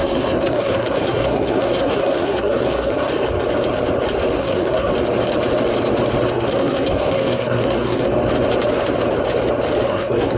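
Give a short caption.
1966 Lincoln Idealarc 250 welding transformer buzzing steadily under heavy load, with a fine crackle throughout. It is drawing about 46 to 50 amps from the 235 V supply during a load test.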